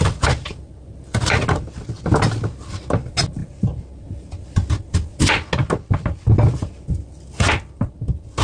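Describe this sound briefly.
Kitchen knife cutting a raw Korean radish into cubes on a wooden cutting board.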